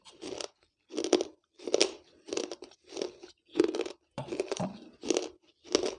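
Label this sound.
clay chewing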